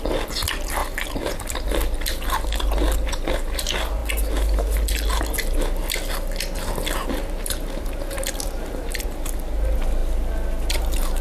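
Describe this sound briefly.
Close-miked crisp crunching bites and chewing of single-clove garlic, in many irregular sharp crunches, with the crackle of its papery skin being peeled between bites.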